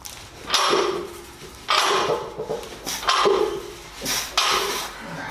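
A loaded barbell being pressed for reps: a series of short, sharp bursts about once a second as the lift goes on.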